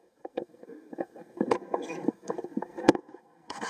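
Garden cart rolling fast downhill over bumpy, leaf-covered ground: irregular knocks and rattles from the cart's frame and wheels, getting denser near the end.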